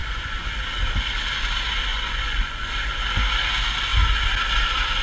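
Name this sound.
RC truck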